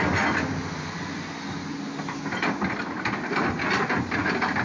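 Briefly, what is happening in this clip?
Crawler excavator's diesel engine running steadily while its steel bucket digs a septic tank pit.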